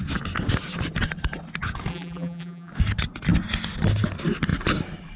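Handling noise from a camera pushed against and through a stone window opening with bars: irregular knocks, clicks and scrapes, the loudest about two-thirds of the way in.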